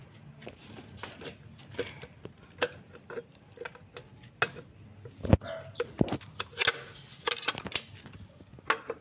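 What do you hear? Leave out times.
Irregular metal clinks, taps and rattles of hand tools and bolts against a motorcycle engine's left side cover as it is pressed back into place and fastened.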